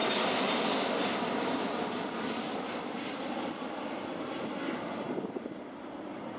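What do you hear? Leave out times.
Airbus A300-600F twin-turbofan freighter at takeoff thrust, rolling, lifting off and climbing past.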